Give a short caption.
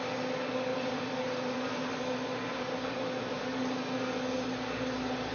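Fan motor of a 1988 HARCO Electric screen printing dryer running in its sheet-metal duct: a steady electric hum with the rush of air from the blades.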